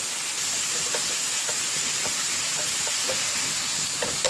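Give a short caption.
Beef sizzling in a nonstick frying pan as it is stir-fried, a steady hiss with scattered clicks and scrapes of a wooden spatula against the pan.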